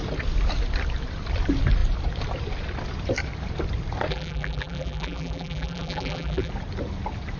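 Water lapping and splashing at the side of a bass boat under a steady low rumble, with scattered small splashes as a hooked bass is brought to the landing net.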